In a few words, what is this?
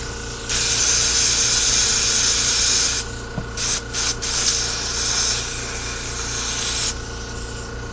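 spray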